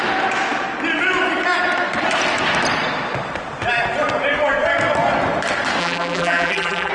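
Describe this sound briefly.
Ball hockey play in a gymnasium: sharp clacks and thuds of sticks and the ball on the hard floor and boards, repeated throughout and echoing in the hall, with players' indistinct shouts.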